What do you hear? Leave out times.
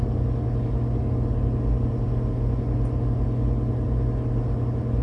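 Steady low hum of room tone, unchanging throughout, with several faint steady tones above it.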